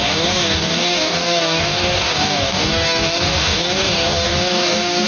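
Chainsaw running in a hickory tree, its engine pitch sagging and recovering every second or so as it works through the wood.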